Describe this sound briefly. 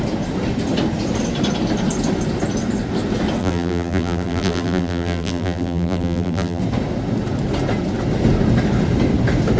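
J94 0-6-0 saddle-tank steam locomotive passing with a goods train.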